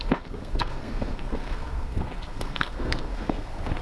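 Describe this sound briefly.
Close-miked mouth sounds of a person eating soft whipped-cream cake: a steady run of many short wet clicks and smacks as cream and sponge are chewed.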